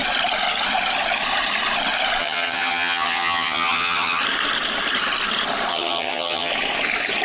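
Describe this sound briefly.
Steady, fairly faint rush of running water with no distinct events.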